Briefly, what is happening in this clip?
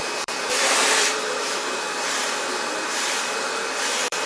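Vacuum cleaner running with its hose nozzle drawn over a cat's fur: a steady rushing hiss with a constant hum, swelling louder in brief surges several times.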